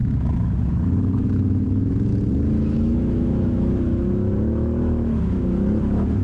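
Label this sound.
ATV engine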